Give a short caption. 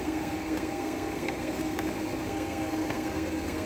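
Steady mechanical hum with a constant low tone, from a machine running without a break.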